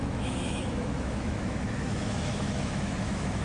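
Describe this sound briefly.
Car engines idling and moving off slowly, a steady low rumble mixed with street traffic noise.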